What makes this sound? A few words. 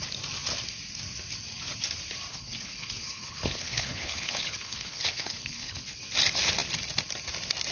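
leaves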